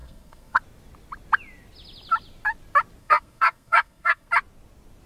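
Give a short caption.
Wild turkeys calling: a string of short, sharp yelps that quickens and grows louder.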